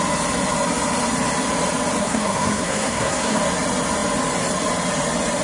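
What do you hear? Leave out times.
Long-wand propane torch burning steadily with a loud rushing flame, its blast driven into a kettle grill full of charcoal to light the coals.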